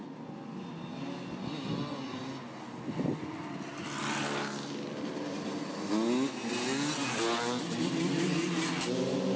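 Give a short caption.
Several dirt bike engines revving as they ride up and past, pitch climbing and dropping through the gears.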